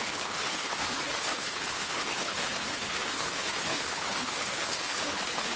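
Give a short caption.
Steady rain sound: an even hiss with scattered sharp drop ticks.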